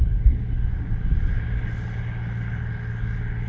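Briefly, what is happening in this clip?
Silence.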